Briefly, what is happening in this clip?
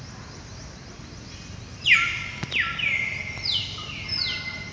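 Bunches of short, high-pitched animal calls, each falling in pitch, repeated several times over a steady low hum of outdoor ambience.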